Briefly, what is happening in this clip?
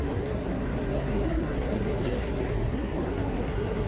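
New York City subway train running on the track: a loud, steady rumble of wheels on the rails, with faint high tones in the later part.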